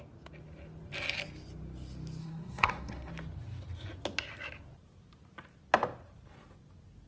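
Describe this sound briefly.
Handling noise from a small plastic two-pin mains plug wired to a phone battery, moved about on a tabletop: rustling and a few sharp clicks and knocks.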